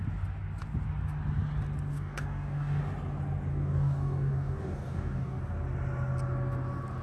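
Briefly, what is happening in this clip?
Honda Monkey 125's single-cylinder four-stroke engine idling steadily.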